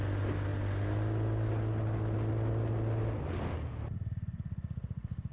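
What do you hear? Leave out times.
Venom X18R 200cc CVT pocket bike engine running at riding speed, with wind and road noise on the bike-mounted microphone.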